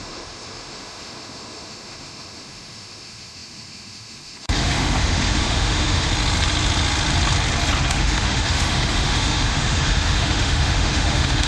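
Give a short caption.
Fiat Panda driving up close and pulling to a stop.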